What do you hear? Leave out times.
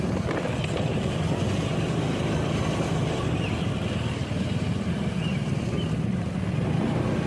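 Steady rumble of motorcycle and road traffic, unbroken throughout.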